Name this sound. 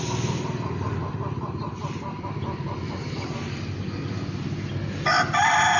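rooster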